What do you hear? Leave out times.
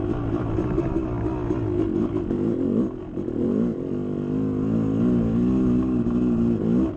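Dirt bike engine running continuously while the bike is ridden, its revs rising and falling again and again as the throttle is worked.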